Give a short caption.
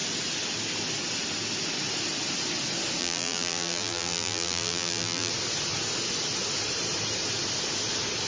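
Pine nut shelling machine running: a loud, steady mechanical noise with a strong hiss and no clear rhythm.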